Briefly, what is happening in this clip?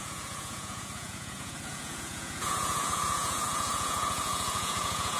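Engine of a two-wheel hand tractor converted into a brush mower, running steadily under load as it cuts through undergrowth.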